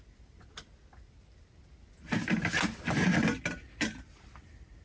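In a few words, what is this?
rain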